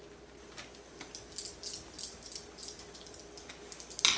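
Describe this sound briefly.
Hands working on a Dell D520 laptop's plastic case with a small screwdriver: faint ticks and scrapes of screws being driven in.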